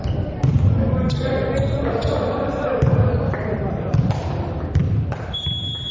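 Volleyball hall sound between rallies: players' voices and calls, with scattered sharp knocks of a ball bouncing on the hall floor. Near the end, a referee's whistle sounds one steady note, the signal for the serve.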